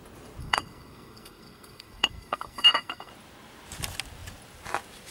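A scattering of sharp metallic clinks and knocks from the compressor's metal parts and tools being handled while it is stripped down, the loudest about three seconds in.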